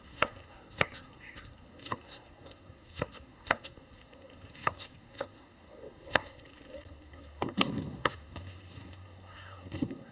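Kitchen knife chopping green bell pepper on a wooden cutting board: single sharp knocks at an uneven pace, about one a second. Near the end come a few quicker clattering knocks as the pepper pieces are pushed off the blade into a plastic colander basket.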